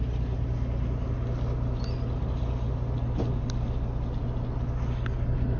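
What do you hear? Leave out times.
Fishing boat's engine running with a steady low hum.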